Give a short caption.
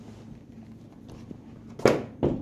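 A paperback coloring book being handled: soft paper rustles.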